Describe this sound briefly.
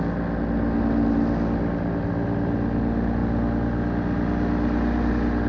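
Paramotor engine in flight, with wind noise on the microphone.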